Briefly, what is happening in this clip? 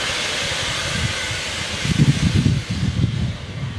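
A steam locomotive's open cylinder drain cocks hissing steadily as it moves off slowly.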